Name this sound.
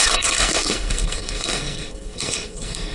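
trading cards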